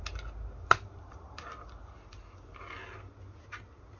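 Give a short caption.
Scattered small plastic clicks and rattles from an Aneng 681 multimeter in its rubber holster and a USB-C charging cable being handled and plugged in.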